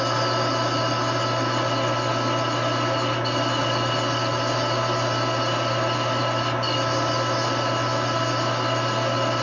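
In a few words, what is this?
lathe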